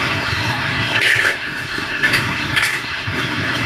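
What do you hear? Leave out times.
Steady low hum of a small room, broken by a few short rustles and knocks.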